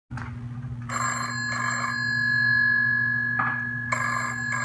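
Telephone ringing in double rings: two short rings about a second in, then two more near the end.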